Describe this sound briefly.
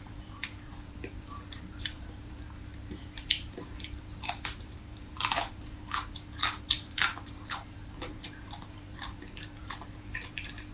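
Close-miked biting and chewing of hard-frozen chocolate-coated ice cream bars.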